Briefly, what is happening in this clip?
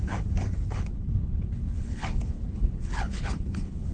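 Spinning reel cranked in short spurts as a lure is worked, with brief raspy strokes in irregular clusters over a low steady rumble.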